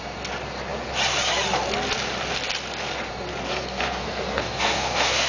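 Cat 314D hydraulic excavator's diesel engine and hydraulics running under load while its PE-42 harvester head works a felled stem, with a steady low hum and repeated hissing, scraping surges about every second or two.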